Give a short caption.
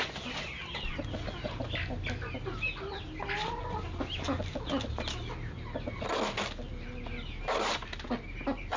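Chickens clucking.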